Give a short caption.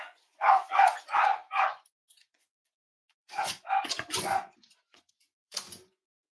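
Cavalier King Charles spaniel barks.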